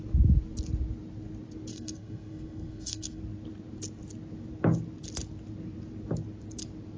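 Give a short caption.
Close handling sounds, no speech.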